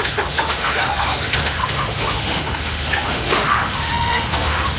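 Farmyard animal calls: a steady run of short clucking calls, with a couple of brief higher whistled chirps near the end, over a steady low rumble.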